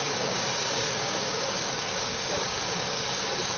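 Steady, continuous hiss of steam escaping from a standing steam locomotive.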